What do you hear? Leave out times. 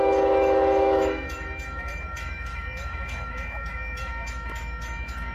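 Multi-chime air horn of an approaching Union Pacific GE C45ACCTE locomotive sounding for a grade crossing.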